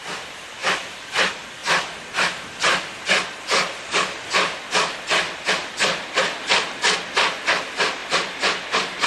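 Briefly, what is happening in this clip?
Steam locomotive exhaust chuffing as the engine starts away and picks up speed.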